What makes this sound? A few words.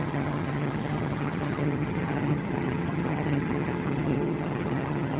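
engine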